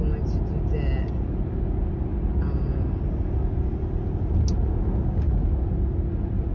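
Steady road and engine rumble inside the cabin of a moving car, with a constant low hum. A single sharp click with a bump comes about four and a half seconds in.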